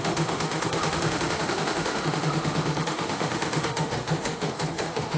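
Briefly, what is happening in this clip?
CNY portable computerised embroidery machine stitching.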